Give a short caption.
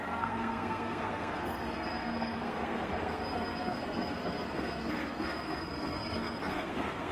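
Class 66 diesel locomotive, with its EMD two-stroke V12 engine, running past hauling a freight train of steel-coil wagons.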